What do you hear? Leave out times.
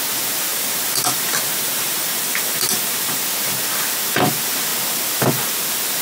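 Sharp clicks of a MacBook trackpad being pressed and released, often in quick pairs, a dozen or so at irregular intervals over near-silent room tone.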